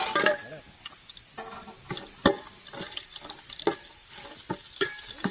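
Whole spices frying in hot ghee and oil with a faint sizzle, while a ladle stirs them and knocks against the pot a dozen or so times at irregular intervals.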